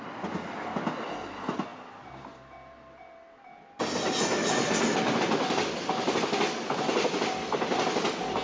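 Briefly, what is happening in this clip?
Japanese level-crossing warning bell ringing in a steady repeating pattern.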